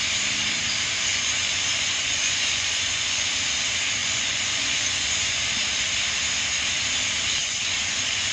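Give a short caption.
A very large flock of European starlings passing overhead, thousands of calls merging into a steady, high-pitched chattering din.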